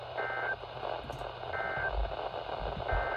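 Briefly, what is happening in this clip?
Radio receiver hissing with static.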